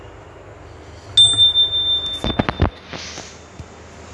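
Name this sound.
bell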